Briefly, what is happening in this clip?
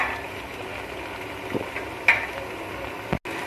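Mutton, tomatoes and spices frying in a pressure cooker pot with a steady sizzle, while a slotted spatula stirs and scrapes through them.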